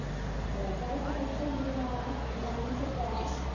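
Karosa city buses' diesel engines running close by with a steady low rumble, with people talking over it.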